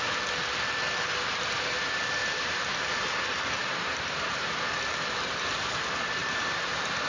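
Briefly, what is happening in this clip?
Model train freight cars rolling steadily along the track, their wheels making a continuous rolling noise on the rails, with faint steady whining tones running underneath.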